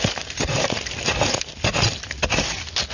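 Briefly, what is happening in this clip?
A digging spade chopping and scraping into dry, crumbly soil and roots, with irregular crunching strikes and loose earth spilling.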